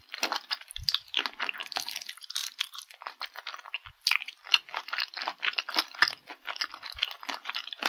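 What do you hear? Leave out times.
Close-miked eating sounds of chewing seaweed-coated rice balls and marinated raw shrimp: a dense run of small mouth clicks.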